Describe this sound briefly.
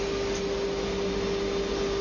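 Umaboy UEB42 automatic edge banding machine running: a steady motor hum with two stretches of hissing and scattered clicks.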